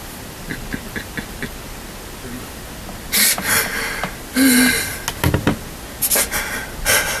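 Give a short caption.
A man sobbing: shaky gasping breaths and short broken cries come in several bouts.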